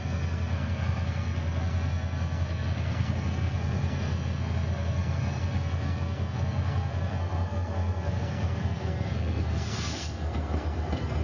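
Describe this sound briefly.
Long freight train running past, with a heavy low rumble from the locomotives and the wagons' wheels clicking and squealing on the rails.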